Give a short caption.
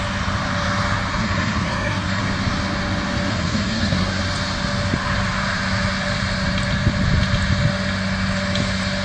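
Tractor and Schuitemaker Rapide 840 self-loading forage wagon working cut grass: the engine, pickup and chopping rotor run as one steady, even drone.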